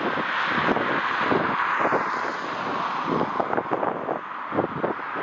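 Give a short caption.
Strong gusty wind buffeting the microphone: a loud rushing noise with rumbling thumps, swelling and easing with the gusts.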